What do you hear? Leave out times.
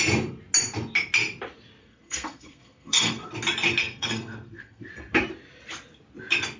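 Dishes and kitchenware clinking and clattering as they are picked up and set down by hand, in irregular bursts.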